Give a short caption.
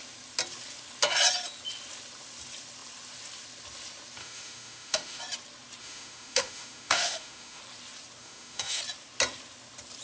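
Sliced onions and garlic sizzling in melted butter in a stainless steel frying pan, stirred with a metal slotted spatula that clicks and scrapes against the pan many times. The sizzle eases gradually.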